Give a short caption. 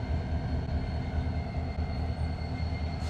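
Union Pacific coal train rolling slowly across a steel girder bridge.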